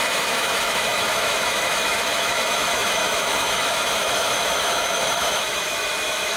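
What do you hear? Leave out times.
Embossing heat tool blowing hot air in a steady hiss, melting white embossing powder on stamped card stock.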